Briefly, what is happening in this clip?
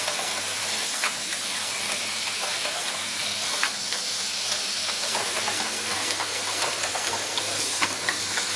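Automatic assembly machine running, with its vibratory bowl feeder and pneumatic stations: a steady hiss over a low hum, with frequent short clicks of parts and actuators throughout.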